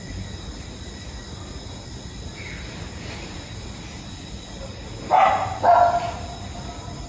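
A small dog barking twice in quick succession, about half a second apart, a little past the middle, over steady insect chirring.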